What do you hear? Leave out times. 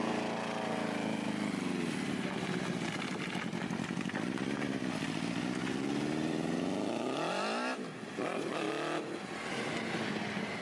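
1000cc motorcycle engine in a go-kart revving hard, its pitch climbing and dropping as it accelerates, with a couple of sudden drops.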